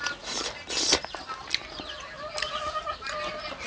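A hen clucking, with one long drawn-out call in the middle, the call of a hen laying an egg. Close eating sounds run through it: clicks of chewing and of fingers on steel plates.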